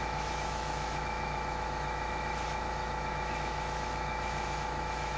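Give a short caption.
A small air compressor hums steadily while an airbrush hisses on and off in short spurts, spraying paint onto a fish mount.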